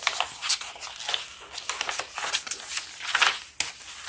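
Paper rustling and crinkling as the pages and paper inserts of a handmade junk journal are handled and a page is turned: a string of quick, soft rustles and scrapes.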